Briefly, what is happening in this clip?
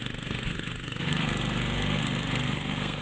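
Small gasoline engine of a walk-behind rototiller running steadily under load as its tines churn through garden soil, the engine tone shifting a couple of times along the way.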